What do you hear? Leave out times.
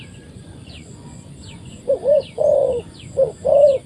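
Spotted dove cooing in short phrases of two or three low notes.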